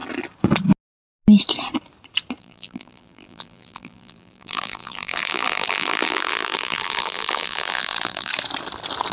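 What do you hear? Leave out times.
Dry Wai Wai instant noodles being crushed, crunched and chewed straight from their crinkling foil-lined packet.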